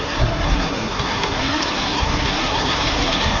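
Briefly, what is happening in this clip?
Ford Explorer SUV driving up a wet driveway and stopping, its engine and tyres on the damp pavement growing louder as it comes close.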